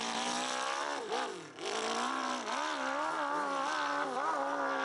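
Big-bore (700cc-plus) hillclimb dirt bike engine revving loudly, its pitch rising and falling repeatedly as the throttle is worked, with a sharp drop and recovery about one and a half seconds in.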